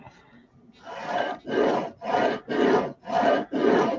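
Pencil scratching across art board paper in quick repeated strokes, six of them at about two a second, starting about a second in.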